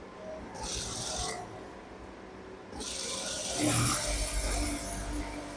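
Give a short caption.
Industrial single-needle lockstitch sewing machine stitching along a collar edge in short runs.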